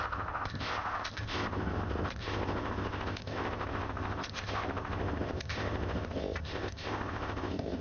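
Semi-automatic AR-style rifles firing from an open helicopter door, about ten shots at uneven intervals, some in quick pairs. Under the shots runs the steady drone of the Robinson 44 helicopter's engine and rotor, with wind rushing past the microphone.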